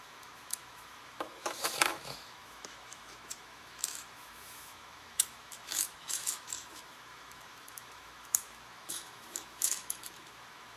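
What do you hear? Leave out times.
Plastic Lego pieces clicking and clattering as they are sorted through in a loose pile on a wooden tabletop and pressed together: scattered sharp clicks, some in quick little clusters.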